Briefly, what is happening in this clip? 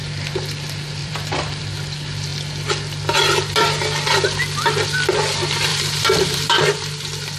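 Onion, garlic and ginger sizzling in oil in a stainless steel pot, with a metal spoon scraping and clinking against the pot as they are stirred.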